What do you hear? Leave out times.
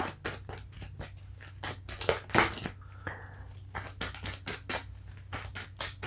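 A deck of oracle cards being shuffled by hand: a run of quick, irregular soft snaps and slides of card against card.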